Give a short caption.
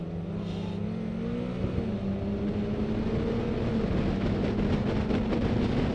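Car engine heard from inside the cabin accelerating.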